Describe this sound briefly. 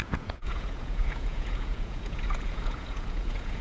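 Wind and water noise on an action camera's microphone as a kayak moves over the sea.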